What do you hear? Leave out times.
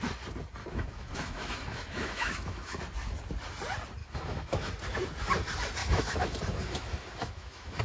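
Rustling and scraping of fabric and cord being handled.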